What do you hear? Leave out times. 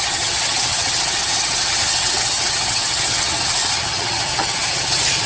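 Sawmill band saw running steadily while a wooden slab is fed through the blade to cut boards, with a constant low hum under the cutting noise.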